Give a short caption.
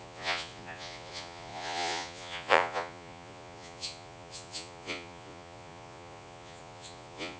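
Industrial flatbed sewing machine stitching a zipper to a lining piece.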